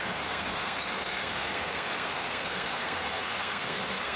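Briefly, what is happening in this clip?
Flowing water rushing steadily, an even hiss with no surges or breaks.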